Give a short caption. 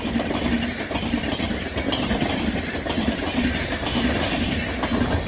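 LHB-coach express train hauled by a WAP-7 electric locomotive passing at speed close by, its wheels clattering rhythmically over the rail joints.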